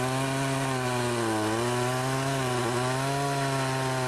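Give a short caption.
Chinese 52cc two-stroke chainsaw with an 18 inch bar and a cheap chain cutting through willow logs, the engine pitch dipping and recovering as it loads up in the cut.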